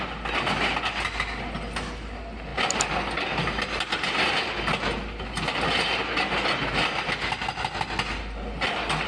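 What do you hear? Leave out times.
Epiroc (Atlas Copco) hydraulic breaker on a Volvo 210 excavator hammering rock in rapid, continuous blows, over the excavator's diesel engine. The hammering eases off briefly several times between bursts.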